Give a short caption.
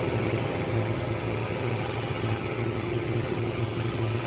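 Sonalika DI 750 tractor's diesel engine running steadily under heavy load as it drags a double harrow through soil.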